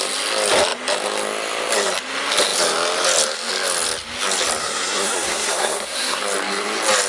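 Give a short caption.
Garden shredder's motor running steadily.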